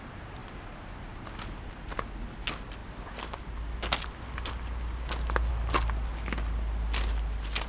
Chemin de Plan Montmin, Faverges, France - En chemin
Sur le chemin de plan Montmin au dessus de Vesonne, rencontre. Les pierres du chemin, un hélicoptère de passage et une rencontre.
France métropolitaine, France, 17 July 2021, 17:15